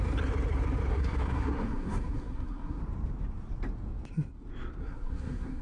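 Harley-Davidson Fat Bob's Milwaukee-Eight 107 V-twin running under way, heard from the moving bike. The engine note is strong for about two seconds, then drops away to a quieter low rumble.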